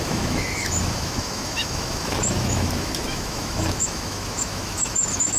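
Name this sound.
finch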